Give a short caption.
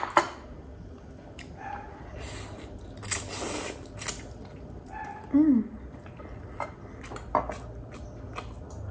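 Eating noodles from a bowl with chopsticks and a metal spoon: scattered clicks and clinks of the utensils against the bowl, with a few slurps and some chewing.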